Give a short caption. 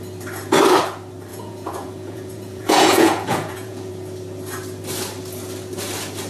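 Pots, pans and cutlery clattering on a kitchen counter.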